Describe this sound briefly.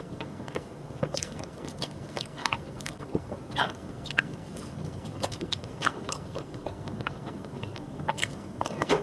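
Close-up mouth sounds of eating a light, soft cream sponge cake from a spoon.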